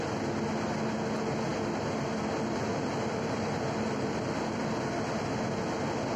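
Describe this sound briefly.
Locomotive running at a standstill: an even, unchanging drone of machinery with a faint low hum.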